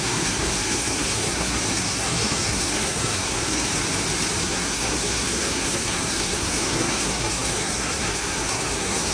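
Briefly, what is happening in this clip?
WashTec SoftCare2 Pro rollover car wash running its cycle.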